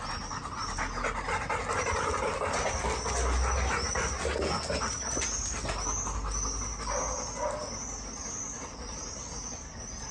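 Yellow Labrador retriever panting steadily in a quick repeating rhythm.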